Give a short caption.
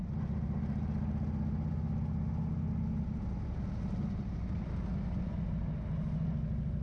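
A car running.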